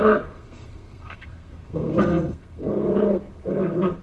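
Miniature schnauzer puppy vocalizing in four short pitched sounds, each under a second.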